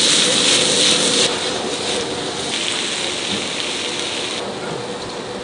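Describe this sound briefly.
Food frying in a commercial kitchen: a loud burst of sizzling early on.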